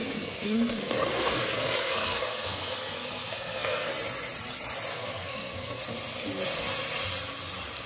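Beef chuck and its dark juices sizzling and bubbling in an open pressure-cooker pot while a wooden spatula stirs and turns the meat, a steady hiss.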